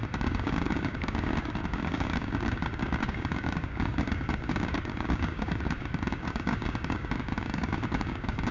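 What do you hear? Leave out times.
A fireworks barrage: shells bursting in quick, unbroken succession, with booms and crackle running together into a continuous rumble.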